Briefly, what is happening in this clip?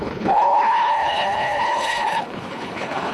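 Steam locomotive whistles on a double-headed steam train.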